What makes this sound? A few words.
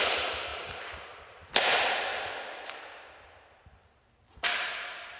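cracks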